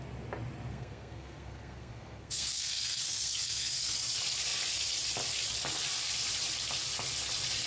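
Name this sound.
frying fish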